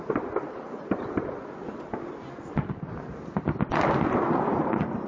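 Aerial firework shells going off in a string of sharp, irregular bangs. About three and a half seconds in, the bangs come quickly together, and the sound stays loud afterwards.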